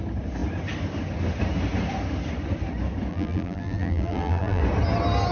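Expedition Everest roller coaster train running on its track, heard from a seat on board: a loud, steady rumble that grows louder over the last few seconds.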